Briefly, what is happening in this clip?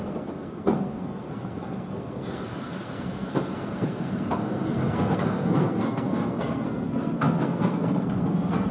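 Freight train of tank wagons rolling past, a steady low rumble of wheels on rails with irregular clacks and knocks as the wheels cross rail joints.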